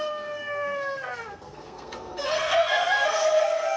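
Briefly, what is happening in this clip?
Australorp roosters crowing.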